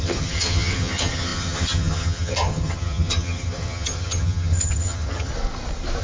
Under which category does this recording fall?
Sound effects > Objects / House appliances